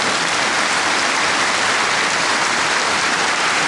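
Audience applauding: steady, dense clapping from a large crowd, in response to a joke in a speech.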